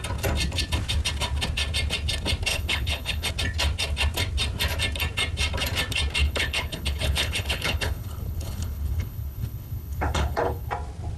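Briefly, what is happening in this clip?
Fast run of small metallic ticks as a steering head bearing race is turned by hand on a moped's head tube.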